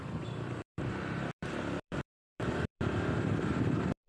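Car driving slowly, a steady low rumble of engine and road noise, with the recording cutting out to complete silence several times for a fraction of a second each.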